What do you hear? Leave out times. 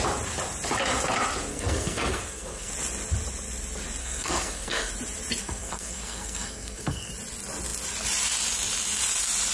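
Buttered flour-tortilla chicken roll sizzling faintly in a frying pan.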